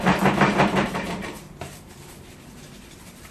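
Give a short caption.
A voice in four short stretches of indistinct words, with pauses between them.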